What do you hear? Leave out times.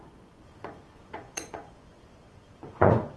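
Steel parts and a C-clamp being handled and fitted against a chuck.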